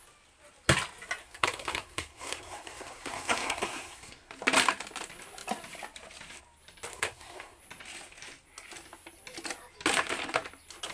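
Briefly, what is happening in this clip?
Empty plastic bottles clattering and crinkling as they are handled and dropped into woven plastic sacks, in irregular bursts with sharp knocks now and then.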